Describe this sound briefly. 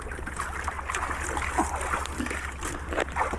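Small fishing boat's engine running at a steady idle, a low even rumble. Scattered knocks and taps come from handling fish and the bamboo trap on the wooden boat.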